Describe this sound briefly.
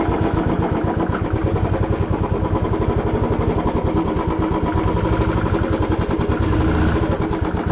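Motorcycle engine running with an even, rapid low beat.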